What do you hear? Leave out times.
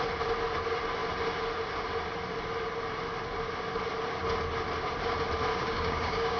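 Honda NC750S DCT motorcycle's parallel-twin engine and drivetrain running at a steady pitch while cruising, heard from an onboard camera with wind rush.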